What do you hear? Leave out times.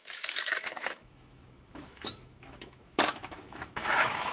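Scattered clicks, scrapes and plastic rattles of a screwdriver working the last fasteners out of a car's plastic undertray.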